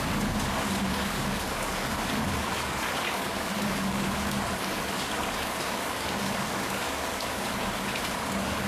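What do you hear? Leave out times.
Steady rain falling.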